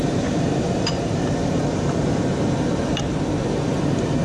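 Two light metallic clinks, about a second and three seconds in, of a steel pick working a Ducabike clutch pressure plate into place, over a steady low background rumble.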